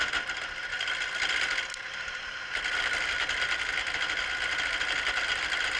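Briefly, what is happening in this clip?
Carbide wood-turning tool cutting a spinning wooden spindle on a Craftsman wood lathe, with the lathe's motor running: a steady scraping hiss.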